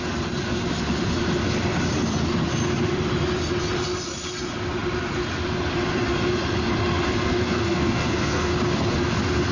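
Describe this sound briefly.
Cars of a loaded freight coal train rolling past close by: a steady rumble and rattle of wheels on rail, with a steady whine running underneath.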